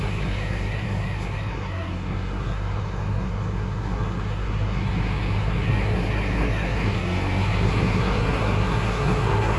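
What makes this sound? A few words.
engine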